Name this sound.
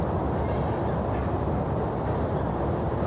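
crow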